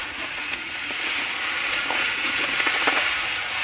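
Lawn insect-killer granules pouring from a bag into the plastic hopper of a broadcast spreader: a steady rushing hiss that builds a little over the first second.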